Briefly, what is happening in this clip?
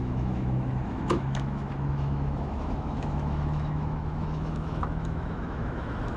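Street traffic with a motor vehicle's engine running close by: a steady low hum that shifts pitch a few times.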